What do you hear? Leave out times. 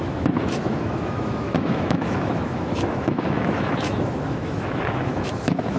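Aerial firework shells bursting.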